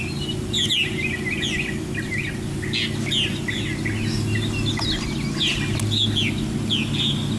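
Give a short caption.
Birds calling.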